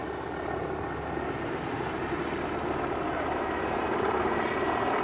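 Mi-8-type twin-turbine helicopter flying low past: steady rotor and turbine noise that grows slowly louder, with a faint high turbine whine coming in near the end.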